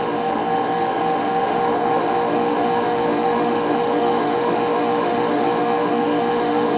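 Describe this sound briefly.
Goodman central air conditioner condensing units running in cool mode: a steady machine hum of compressors under the whoosh of their fans, with several held tones.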